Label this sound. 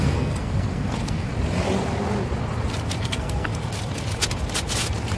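wind, paper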